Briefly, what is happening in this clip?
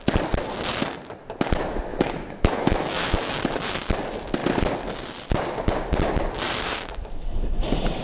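Aquarius 25-shot fireworks cake (Thor line) firing a quick string of shots and bursts.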